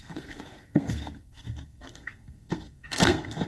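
Gloved hand scraping and picking at termite-damaged wood, a few short crackling scrapes with the loudest two near the end.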